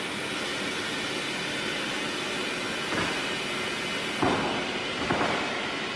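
Polystyrene foam sheet extrusion line running: a steady, loud machine hum and hiss with a few sharp knocks in the second half.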